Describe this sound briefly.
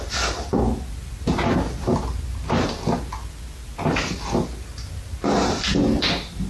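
Handling noise from a plastic-wrapped metal Liebherr 970 scale model excavator being lifted out of a foam-lined wooden crate and set down on wood: repeated knocks and clunks.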